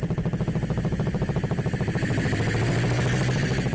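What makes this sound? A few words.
motorcycle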